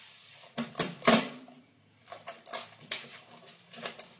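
Plastic cling film being pulled and torn off its roll to cover a bowl of dough, crackling in a series of short rips, the loudest cluster about a second in.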